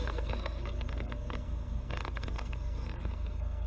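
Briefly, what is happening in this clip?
Steady low machine rumble with scattered clicks and knocks over it.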